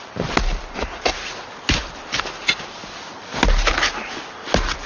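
Small axe chopping into a dry, dead spruce round to split it: four hard, sharp strikes, with lighter knocks between them.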